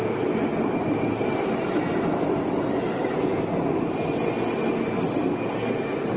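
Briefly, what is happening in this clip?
Yellow Seibu Shinjuku Line electric commuter train running past at close range.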